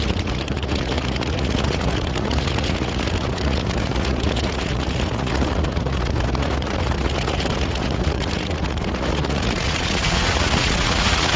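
BMW F800GS motorcycle running steadily on the move, with wind noise on the microphone. About nine seconds in, the hiss grows louder.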